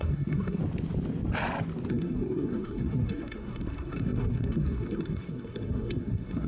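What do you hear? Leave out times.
Wind rumbling on the microphone over the muffled footfalls of a horse trotting on a sand arena.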